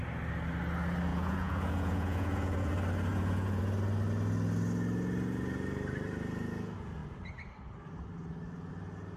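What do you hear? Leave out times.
1969 Chevrolet Corvette's 350 cubic-inch small-block V8 pulling away and accelerating.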